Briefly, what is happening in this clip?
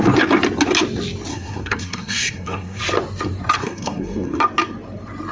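Metal clinks, taps and scraping from handling the combine harvester's gearbox shaft and bearing parts on the gearbox housing. The sounds are irregular.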